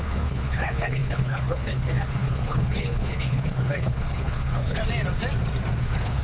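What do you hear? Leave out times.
Loud, steady engine and road rumble inside the cabin of a moving vehicle, with a man's voice talking over it.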